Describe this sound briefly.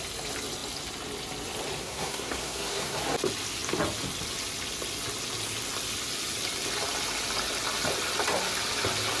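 Breaded calamari deep-frying in a pot of hot oil: a dense, steady sizzle, with a few sharp knocks.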